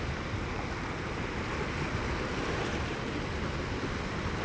late aftrenoon sea, Novigrad - while reading, silently
Novigrad, Croatia, 20 July 2014